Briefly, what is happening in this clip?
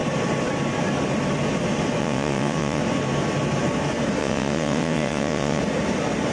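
Steady drone of a C-17 Globemaster's four turbofan engines and airflow, heard from inside its cargo hold, with a faint steady whine over it.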